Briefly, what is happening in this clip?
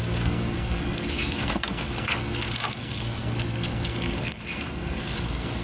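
Irregular small clicks and rattles of a new rubber timing belt being worked by hand around the crankshaft gear of a Volvo five-cylinder engine, over a steady low background hum.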